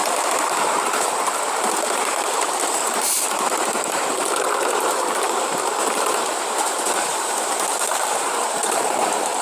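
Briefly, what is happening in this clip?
Wheels of a 1-inch-scale ride-on miniature train rolling along the track with a steady rumble, clicking and clattering irregularly over rail joints and switches.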